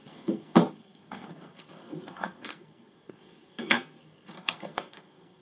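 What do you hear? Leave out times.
Small hard-plastic GoPro camera mounts being handled, lifted out of a carrying case and set down on a desk: scattered clicks and knocks at irregular intervals.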